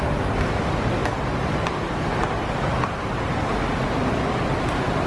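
Shallow stream rushing over rocks and a small cascade: a steady, even wash of water.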